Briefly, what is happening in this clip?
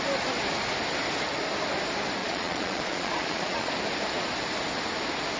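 Heavy rain pouring down steadily, a dense, even hiss with no let-up.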